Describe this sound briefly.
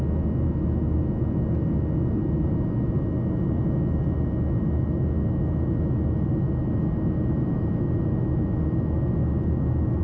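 Boeing 737-800 cabin noise heard from a window seat beside the CFM56-7B engine during the climb: a steady, deep drone of engine and airflow.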